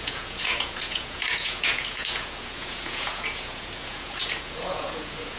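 Irregular sharp metallic clicks and clinks, bunched together about one and a half seconds in, with a single one near the end: a wrench working the nut at the base of a kids' trampoline's handlebar.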